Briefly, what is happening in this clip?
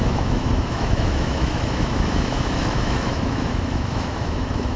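Motorcycle engine running under way on a dirt track, heard through heavy wind noise on a helmet-mounted microphone.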